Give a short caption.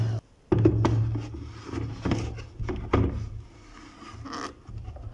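Restored electric blender motor switched on and off over and over from its push-button selector, with no jar fitted.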